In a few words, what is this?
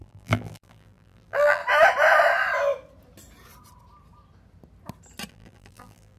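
rooster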